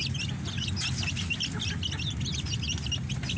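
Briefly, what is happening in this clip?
A group of young chickens peeping.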